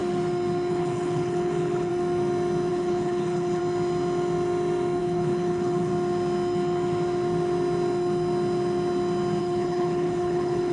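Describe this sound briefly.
CNC router spindle running at a steady speed with a constant whine while the bit cuts a plastic sheet, over a steady hiss from the dust extraction.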